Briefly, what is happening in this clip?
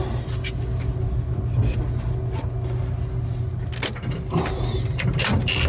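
Impact wrench hammering on the steel nuts of the air-spring mounts.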